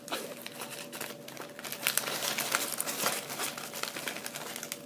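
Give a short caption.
Plastic poly mailer bag crinkling and crumpling as it is handled, with dense irregular crackles throughout.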